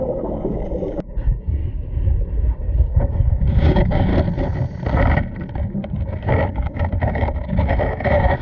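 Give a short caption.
Underwater scuba recording: a steady low rumble of water moving around the camera, broken several times by short bubbling gushes of a diver's regulator exhaling.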